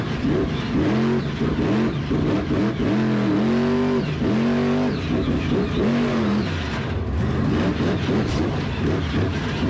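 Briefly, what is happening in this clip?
Grave Digger monster truck's supercharged V8 engine revving up and dropping back over and over, heard from inside the cab.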